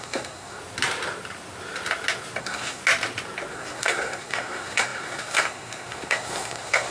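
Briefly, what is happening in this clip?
Small screws and a hand screwdriver clicking and tapping against a metal drive bracket as the screws are fitted and turned in.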